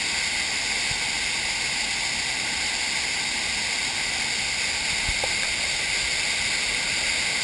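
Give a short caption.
A small waterfall pouring into a rock pool: a steady, even rush of falling water.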